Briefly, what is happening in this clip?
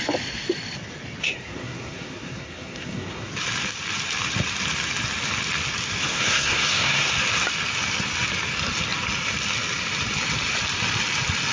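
Food frying in a pan over a wood fire while a metal spoon scrapes and taps against the pan, many quick clicks as it is stirred.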